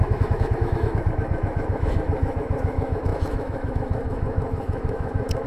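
Royal Enfield Bullet 350's single-cylinder engine running at low speed off-road, a steady rapid thump of even pulses.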